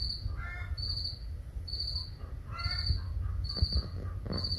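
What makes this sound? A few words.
cricket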